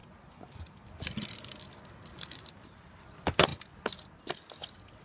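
Stunt scooter rolling on the concrete, then a loud clattering impact of the scooter's metal deck and wheels on the quarter pipe about three seconds in, followed by a few lighter knocks and rattles as it rolls away.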